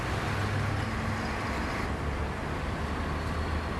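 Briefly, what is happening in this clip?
Steady city road traffic: cars passing on a wide street, with an unbroken low engine hum under the noise of tyres and engines.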